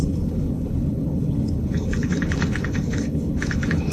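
Paintbrush working paint in a watercolour palette tin, heard as a faint run of quick light ticks, with a brief soft rustle near the end.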